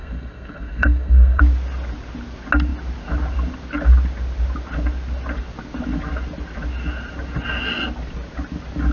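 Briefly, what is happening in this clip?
Water washing and lapping along the hull of a small wooden sailing dinghy under way, over a fluctuating low rumble of wind on the microphone.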